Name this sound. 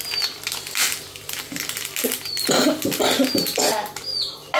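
chicks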